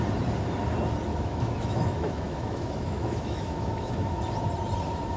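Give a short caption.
Kawasaki C151 metro train running between stations, heard from inside the passenger car: a steady low rumble of the wheels and running gear with a steady high whine over it.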